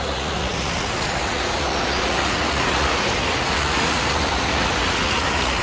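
Steady city street ambience: a constant wash of traffic noise with a low rumble underneath.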